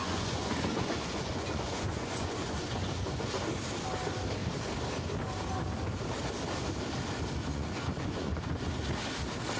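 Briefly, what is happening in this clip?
Steady running noise of the Subak Raftar railcar at speed, heard on board: wheels rumbling on the rails with no let-up.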